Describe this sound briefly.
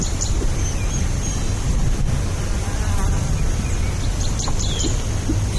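Insects buzzing with a steady high-pitched drone, a few short bird chirps scattered through it, over a constant low rumble.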